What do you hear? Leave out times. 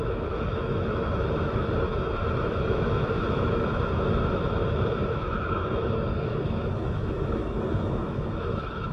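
Vehicle driving on a rain-wet road: steady engine and tyre noise with a constant hum.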